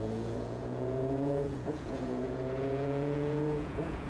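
Honda Hornet motorcycle's inline-four engine accelerating hard, its pitch climbing steadily. The pitch dips briefly at an upshift a little under two seconds in, climbs again, and drops at another upshift at the very end.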